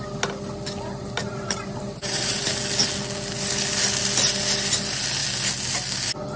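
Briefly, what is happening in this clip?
Instant noodles stir-fried in a hot non-stick pan.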